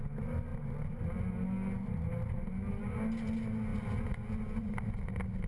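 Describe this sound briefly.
Car engine heard from inside the cabin during a flat-out timed run, its pitch rising and falling as it revs up and eases off through the course.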